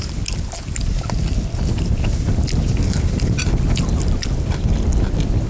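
Close-up chewing of a mouthful of shrimp larb: irregular wet clicks and crunches over a low rumble.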